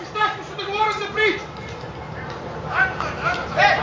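Men's voices talking in short snatches, with a quieter pause in the middle.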